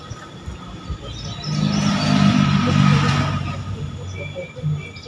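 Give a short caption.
Caged tralis songbird chirping: scattered short, high whistled notes.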